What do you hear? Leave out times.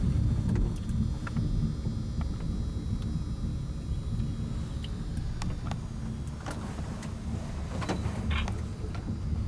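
Steady low hum inside a moving cable-car gondola cabin.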